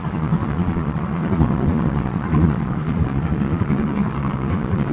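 LMS Jubilee Class steam locomotive 45596 Bahamas, a three-cylinder 4-6-0, working hard up a gradient with a train of coaches, its exhaust and running gear making a steady rumbling noise mixed with wind buffeting on the microphone.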